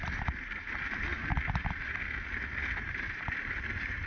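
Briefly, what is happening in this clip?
Dog sled runners hissing steadily over packed snow as a husky team pulls the sled. Wind buffets the microphone in a low rumble, and the sled knocks now and then.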